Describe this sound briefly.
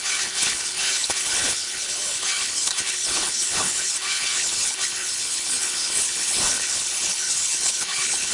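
A 6-inch Bülle bench polisher runs with a steel machete blade pressed against its spinning cloth buffing wheel: a steady motor tone under a harsh rushing hiss.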